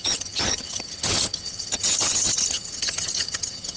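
Irregular clinks, rattles and scrapes of small metal parts and tools being handled on a workbench.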